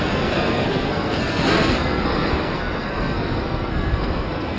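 Sea swell surging and washing over a rock ledge, a steady rushing of surf that swells a little louder about one and a half seconds in, with wind buffeting the microphone.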